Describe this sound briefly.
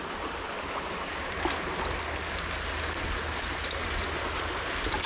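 Small creek running steadily.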